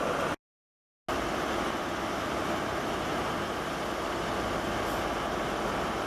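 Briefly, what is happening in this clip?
Diesel train engines running at a station.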